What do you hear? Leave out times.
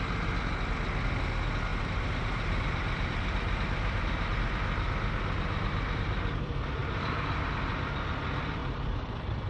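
Diesel engine of a DAF LF75.360 dump truck running steadily as the truck moves slowly across the yard.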